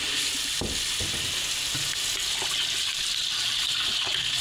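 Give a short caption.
Kitchen tap running a steady stream onto a sink full of live crawfish, rinsing the mud off them. A few knocks from the crawfish being handled are heard.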